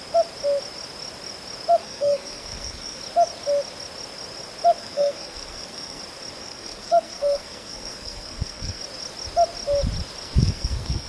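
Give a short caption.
Common cuckoo singing its two-note "cu-coo".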